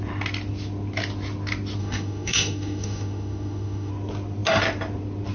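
Scissors snipping through rolled newspaper sticks: two sharp snips about two seconds apart, with faint small clicks of paper being handled in between.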